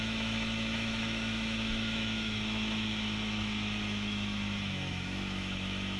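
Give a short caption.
ATV engine running steadily under way.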